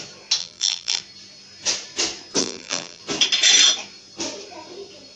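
Metal jar lids and glass jars clicking and clinking as they are handled: a string of short separate knocks, with a denser scraping rattle a little past halfway.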